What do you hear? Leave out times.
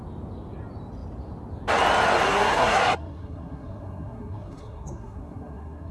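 Outdoor ambience: a steady low rumble with a few short, high bird chirps.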